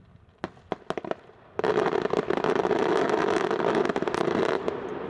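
Fireworks going off: a few sharp separate bangs about half a second in, then a dense, continuous crackling barrage of many small reports for about three seconds that stops abruptly and dies away.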